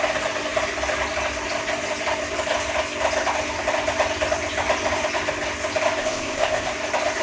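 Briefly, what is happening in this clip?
A steady mechanical hum, a constant drone with several held tones, with faint irregular ticks over it.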